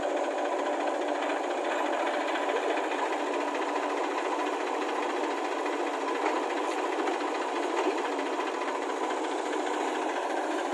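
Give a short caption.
A small engine running steadily with a light rattle; the sound is thin, with no deep low end.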